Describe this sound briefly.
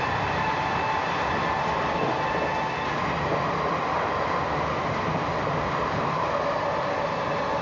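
ICF passenger coach running fast, its wheels clattering over the rails with a steady rush of wind.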